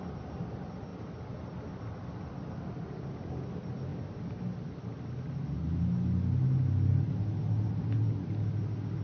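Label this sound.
rumble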